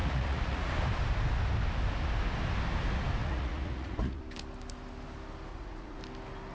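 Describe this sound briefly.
Wind buffeting the microphone over surf breaking on a sandy, rocky beach.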